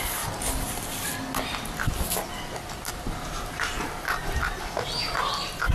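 Slate pencil pieces crunching: irregular crisp cracks and crumbly clicks, with a heavier crunch near the end.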